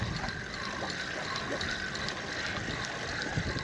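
Spinning reel being wound to retrieve a lure after a cast: a steady mechanical whirr with faint ticking, over the low wash of water and light wind.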